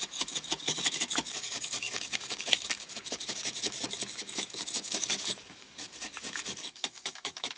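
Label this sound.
scraper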